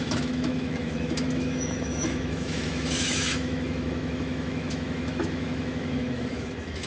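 Level crossing warning alarm warbling as the half-barriers lower across the road, over a steady low hum that stops about six and a half seconds in. A loud burst of hiss comes about three seconds in.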